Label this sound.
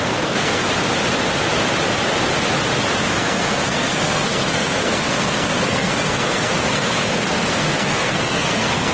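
river rapids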